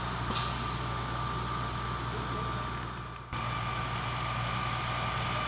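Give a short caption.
Steady vehicle engine hum with road or wind hiss.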